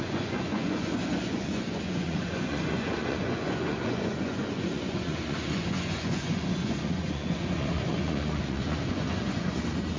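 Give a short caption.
Freight cars of a passing manifest train (tank cars, covered hoppers, boxcars) rolling by at trackside, their steel wheels on the rails making a steady rolling rumble.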